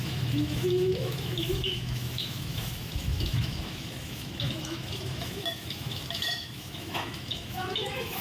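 Water running from a kitchen tap, with short clinks and knocks of utensils.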